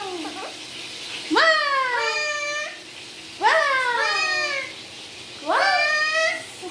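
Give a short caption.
Alexandrine parakeet calling repeatedly.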